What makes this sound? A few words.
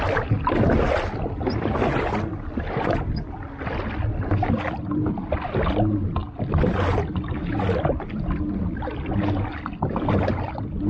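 kayak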